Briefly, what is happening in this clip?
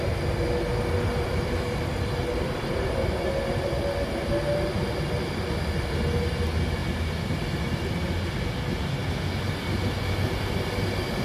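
Avanti West Coast Class 390 Pendolino electric train running past the platform: a steady rumble of wheels on rail with a faint electric whine from the traction gear.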